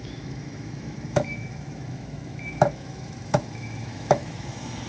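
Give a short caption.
Machete chopping roasted beef on a cutting board.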